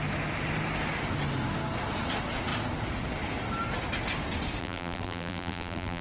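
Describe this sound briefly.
Empty mineral hopper cars of a freight train rolling past close by: a steady, loud clatter of wheels on the rails and rattling cars, with many sharp clicks and knocks.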